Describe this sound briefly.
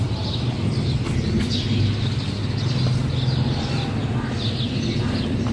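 Outdoor ambience recorded by a smartphone's microphone while walking: steady low background noise with faint, scattered bird chirps and a few light handling clicks.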